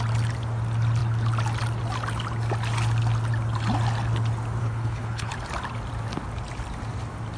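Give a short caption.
Water splashing and lapping as a hooked blue catfish thrashes at the surface, with scattered irregular splashes and ticks. A steady low hum runs underneath.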